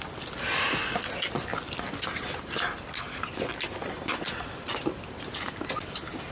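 People eating by hand from steel plates: irregular small clicks and smacks of chewing, with fingers scooping rice against the metal.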